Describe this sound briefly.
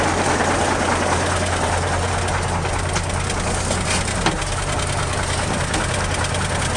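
1986 Ford LTL 9000 log truck's diesel engine idling steadily.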